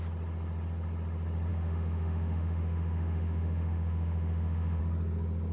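White 2150 tractor's Cummins diesel engine running at a steady speed, driving a lagoon pump that is pumping thick slurry.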